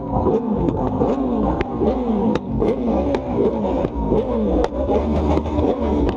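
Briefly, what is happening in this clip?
Several motorcycle engines running at low speed, with bikes revving, as a motorcycle rolls slowly through a crowd of other bikes.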